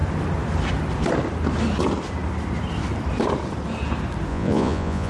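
Tennis ball struck by rackets, four sharp hits: a serve about half a second in, then the return and two more rally strokes.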